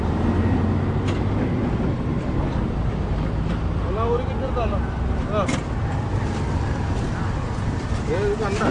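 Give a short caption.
Steady low rumble of road traffic passing close by, with people talking in the background.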